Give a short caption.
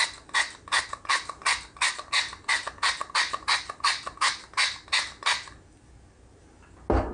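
A glass-and-stainless pump oil sprayer misting oil onto popcorn.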